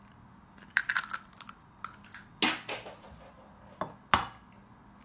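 Raw eggs being cracked against the rim of a ceramic bowl: several sharp knocks and shell cracks, the loudest two close together about three and a half seconds in.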